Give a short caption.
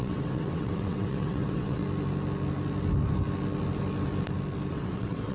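Steady low mechanical hum, like a motor running.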